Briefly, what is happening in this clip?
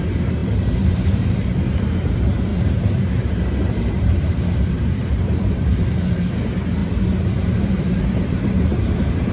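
Long train of loaded coal hopper cars rolling past, a steady rumble and clatter of steel wheels on the rails.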